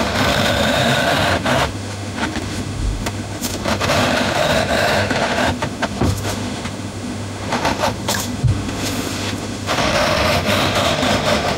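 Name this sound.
pencil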